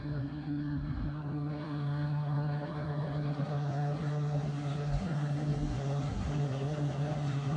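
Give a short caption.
Turboprop engines of an E-2C Hawkeye running.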